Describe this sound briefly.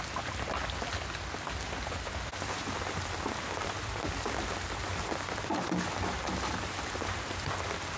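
Sliced green banana and fish sizzling in a hot wok while a metal spatula scrapes and stirs them.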